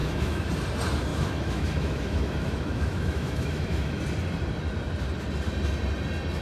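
Freight cars (covered hoppers and flatcars) rolling steadily past at a level crossing: a continuous heavy rumble of wheels on rail, with occasional clacks as wheels pass over joints.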